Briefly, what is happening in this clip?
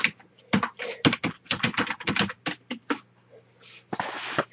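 Typing on a computer keyboard.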